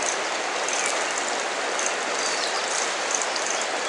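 Steady rushing of a fast-flowing river past the bank.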